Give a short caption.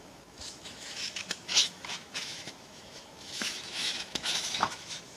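Pages of a hardcover picture book being turned and smoothed flat by hand.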